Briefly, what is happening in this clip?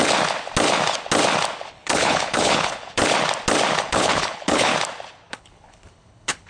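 FNP-9 USG 9mm semi-automatic pistol fired rapidly.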